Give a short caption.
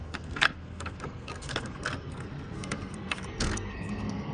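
A key worked into a front-door deadbolt: a run of sharp clicks and small metal knocks.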